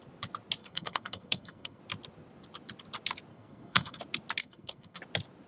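Typing on a computer keyboard: a run of quick, uneven keystrokes with brief pauses, entering a command line.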